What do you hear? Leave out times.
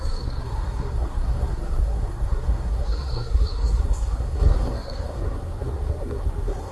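Outdoor park ambience.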